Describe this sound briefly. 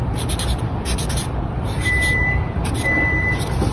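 Sharpie permanent marker drawn across a paper card in short, scratchy strokes.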